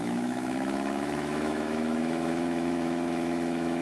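Rock buggy's engine revving hard under load as the buggy climbs a rock ledge. The revs rise over the first second or so, hold steady and high, then fall away suddenly at the end.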